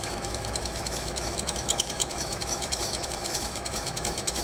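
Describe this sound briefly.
Metal lathe running with a steel shaft turning in it, its gearing and motor whirring.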